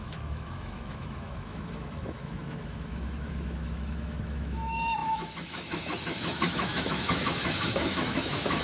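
The engine of an old US Army utility vehicle running as it drives off across grass. About five seconds in, the sound switches to a steam locomotive hauling wagons past, with hissing steam and a rhythmic beat from the train, louder than the engine.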